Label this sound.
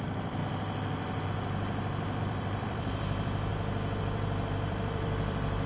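excavator engine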